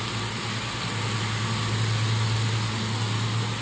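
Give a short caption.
HO scale model freight train running by on sectional track.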